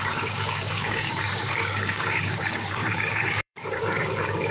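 Pot of coconut-milk vegetable stew simmering in a wok, giving a steady bubbling hiss with a faint low hum underneath. The sound cuts out for a moment about three and a half seconds in, then carries on.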